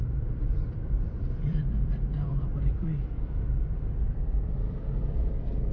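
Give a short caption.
Steady low rumble of a car's road and engine noise heard inside the cabin while driving, with indistinct voices talking low over it now and then.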